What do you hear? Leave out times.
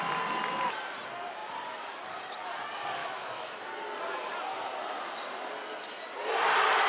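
Basketball game sounds in a large gym.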